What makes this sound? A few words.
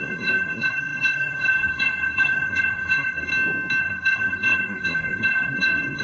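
crossing bell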